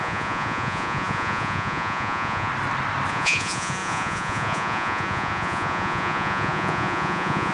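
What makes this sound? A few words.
baseball bat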